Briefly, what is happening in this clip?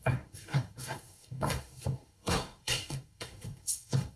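Bread dough being kneaded and shaped by hand on a wooden chopping board: irregular knocks and thumps as the dough is pressed and dropped onto the board, a few much louder than the rest. In the later part there is a stretch of denser rubbing and scraping on the board.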